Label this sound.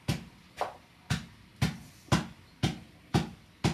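mortar and pestle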